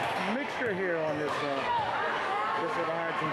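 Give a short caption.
Basketball bouncing on a hardwood gym floor during play, with a steady din of player and crowd voices throughout and scattered sharp knocks.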